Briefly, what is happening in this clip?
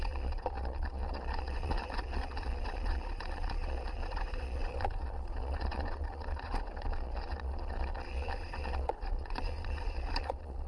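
Ride noise from a camera mounted on a mountain bike's handlebar on a bumpy grass and gravel track: a heavy, steady rumble of wind and vibration, with frequent small rattles and clicks from the bike and the mount.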